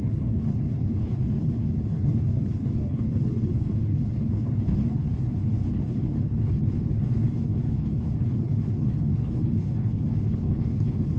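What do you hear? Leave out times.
Steady, loud rumble of a Boeing 777-300ER's GE90 engines and airflow, heard inside the economy cabin.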